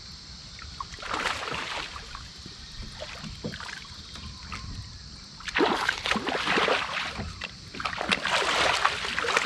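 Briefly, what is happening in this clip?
River water splashing and sloshing in irregular bursts, with quieter stretches between, over a faint steady high hiss.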